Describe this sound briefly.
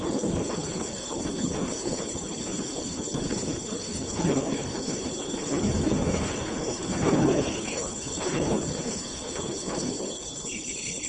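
Steady high chirring of crickets or other insects.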